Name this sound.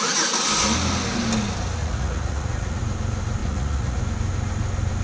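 car engine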